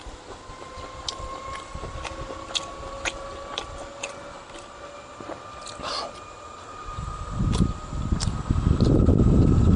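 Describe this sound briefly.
A man chewing and smacking mouthfuls of boiled pork close to the microphone, with many short sharp clicks scattered through.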